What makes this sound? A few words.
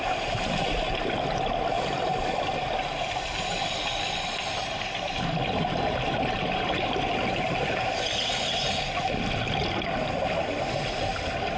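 scuba bubbles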